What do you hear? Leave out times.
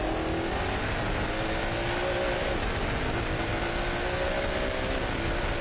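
Onboard sound of an S5000 race car's 5-litre V8 at racing speed: the engine note climbs as it accelerates through the gears, drops sharply at each upshift, and falls away under braking and downshifting into corners, repeating several times. Wind and tyre noise run underneath.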